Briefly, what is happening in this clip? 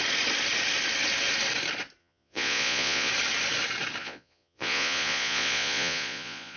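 Small electric food chopper with a single blade at the bottom, grinding broccoli, onion and garlic. It runs in pulses.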